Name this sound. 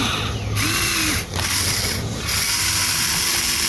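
RC excavator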